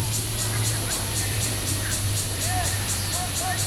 中山區集英里, Taipei City - Cicadas
Traffic Sound, Cicadas, Hot weather, Aircraft flying through
Sony PCM D50+ Soundman OKM II
Taipei City, Taiwan, 26 June 2014